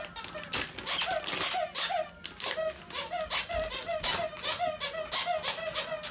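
Rubber squeaker in a plush dog toy squeaking over and over, about three squeaks a second, as a dog chews it, along with crackling of a plastic treat bag.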